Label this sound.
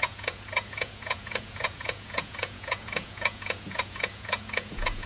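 clock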